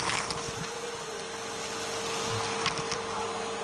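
Helix vacuum cleaner running with a steady motor whine while its hose nozzle sucks up dry rice, cereal bits and beads from a rug, the debris clicking and rattling as it is pulled in.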